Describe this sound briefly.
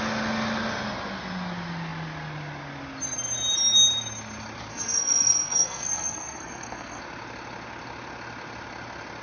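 Diesel engine of a Mack LEU garbage truck with a McNeilus rear-loader body, revving up and settling back several times as the truck pulls ahead and stops along its route.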